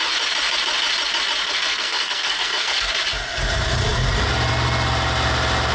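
A 2001 Subaru Impreza 2.5RS's 2.5-litre flat-four engine cranking on the starter for about three seconds, then catching and settling into a steady idle.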